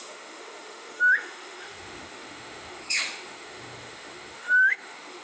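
Pet parrots calling: a short rising whistle, then a sharp screech that sweeps down from very high, then another short rising whistle. There are two short clicks right at the start.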